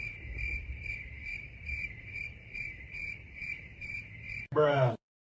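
Crickets chirping in an even rhythm, about three chirps a second. Near the end the chirping stops, a brief vocal sound follows, and the audio cuts to dead silence.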